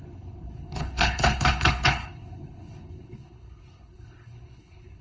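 Kitchen knife chopping garlic cloves on a wooden cutting board: a quick run of about six chops, about five a second, starting about a second in.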